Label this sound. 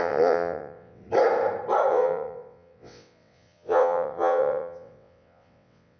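dog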